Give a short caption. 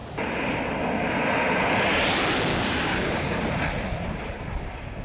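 Military jet engine noise in several edited segments. A jet's rush swells and fades as it goes by.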